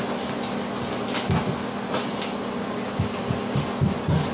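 Soft thumps of bare feet walking on a hardwood floor: one about one and a half seconds in, then several close together near the end, over a steady low hum.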